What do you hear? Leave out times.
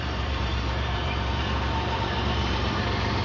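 Union Pacific diesel freight locomotives approaching.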